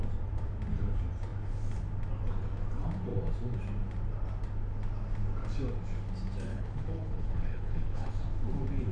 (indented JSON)
{
  "title": "koishikawa korakuen gardens, tokyo - enjoying afterwards",
  "date": "2013-11-13 17:05:00",
  "description": "wooden restaurant atmosphere with a kimono dressed lady",
  "latitude": "35.71",
  "longitude": "139.75",
  "altitude": "21",
  "timezone": "Asia/Tokyo"
}